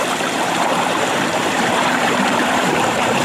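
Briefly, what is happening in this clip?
Lake water lapping and trickling close by in a steady wash, with a faint steady hum underneath.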